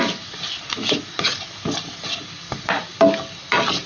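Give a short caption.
Spatula stirring and scraping chopped onions frying in oil with whole spices in a speckled nonstick pan, a light sizzle under quick runs of clicks against the pan.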